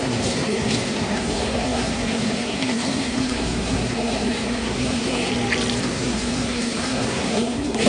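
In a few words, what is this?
water tap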